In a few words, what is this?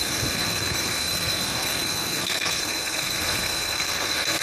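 background noise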